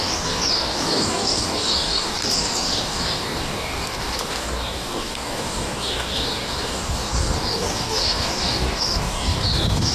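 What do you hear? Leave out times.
Several small songbirds chirping and singing in overlapping bursts over a steady outdoor background hiss.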